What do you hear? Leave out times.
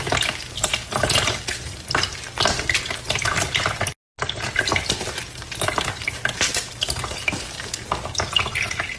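Blended grape pulp squeezed by hand through a metal mesh strainer: irregular wet squelching and crackling, with juice dripping into a plastic tub.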